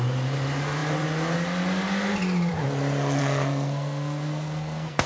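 Rally car's engine pulling hard on a gravel stage, its note climbing steadily, then dropping sharply about two and a half seconds in and holding level as the car runs on. Near the end a quick run of sharp clicks cuts in.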